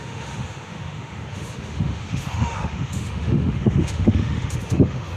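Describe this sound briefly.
Low steady rumble of the ship on open water.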